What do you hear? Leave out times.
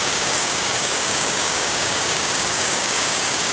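Florence Falls waterfall: a loud, steady rush of falling water that never lets up.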